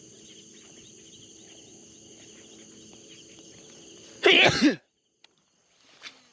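Steady shrill chorus of crickets or other insects over a low hum, broken a little past the middle by one loud, short cough. After it the sound drops out for a moment, then a few faint knocks.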